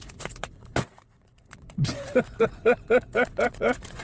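Crinkling plastic snack bag squeezed until it bursts with a sharp pop about a second in, the bag puffed up with air after freezing. A man laughs in rhythmic bursts through the second half.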